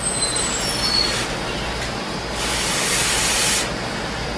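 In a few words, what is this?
noodle slurping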